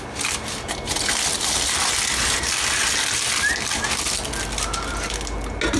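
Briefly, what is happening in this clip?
Aluminium foil crinkling as hands grip a foil sling and lift and lower a loaded cooking basket, with a few light knocks.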